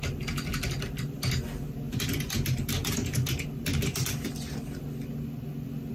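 Typing on a computer keyboard: quick bursts of keystrokes, over a steady low hum.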